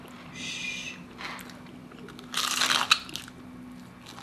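Biting into crispy-coated fried chicken, the breading crunching: a few short crunches, the loudest about two and a half seconds in.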